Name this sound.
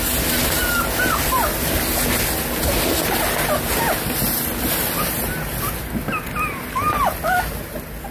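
puppies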